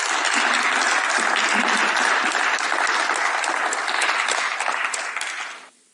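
An audience applauding: a dense, steady run of many hands clapping together, which fades and stops just before the end.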